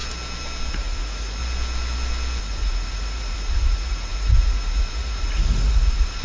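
Steady electrical hum with faint high-pitched whining tones, a short click at the start and a few soft low thumps near the end.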